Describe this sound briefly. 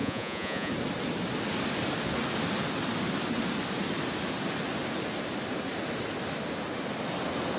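Ocean surf.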